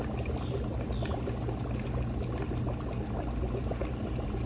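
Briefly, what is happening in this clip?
Water in a guppy tub bubbling and splashing steadily, with a low hum underneath.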